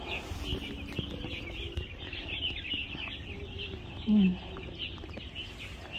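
A dense chorus of birds chirping in the trees: many short, high chirps overlapping without a break. A brief low voice-like sound comes about four seconds in.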